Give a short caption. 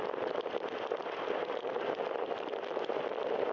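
Steady wind and road noise picked up by a bicycle-mounted camera while riding: air rush over the camera and bicycle tyres hissing on wet pavement.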